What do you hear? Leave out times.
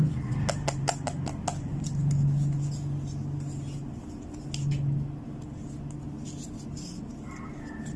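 Hard plastic toy accessories clicking and tapping as they are handled.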